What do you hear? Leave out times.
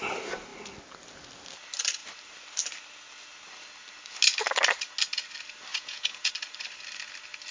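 Small hand tools and metal screws, nuts and bolts clicking and clattering against a hard plastic RC truck body and the bench as the body hardware is tightened and the body handled. The clicks come irregularly, in bunches, with quieter gaps between them.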